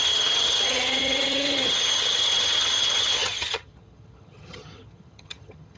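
Makita cordless drill running at full speed with an ear of corn on its bit, a loud steady high-pitched whine that cuts off suddenly about three and a half seconds in. A few faint clicks follow.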